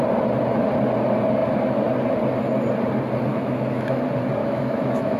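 Rhaetian Railway passenger train hauled by a Ge 4/4 III electric locomotive running across a stone viaduct, heard from across the valley as a steady rumble with a constant hum.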